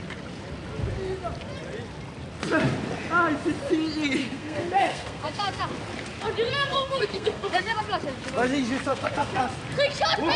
Marseille, near Quai Marcel Pagnol - Baignade interdite.
[Hi-MD-recorder Sony MZ-NH900, Beyerdynamic MCE 82]